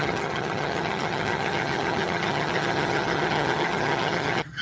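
Diesel tractor engine idling steadily. Near the end there is a brief horn-like tone, then the engine sound stops abruptly.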